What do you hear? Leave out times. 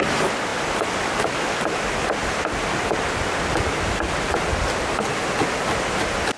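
Chef's knife chopping a green chili pepper on a wooden cutting board.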